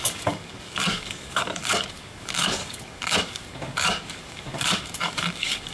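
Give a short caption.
Knife chopping fresh cilantro on a wooden cutting board.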